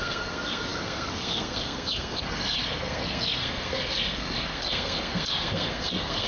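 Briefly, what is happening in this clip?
Swallows twittering.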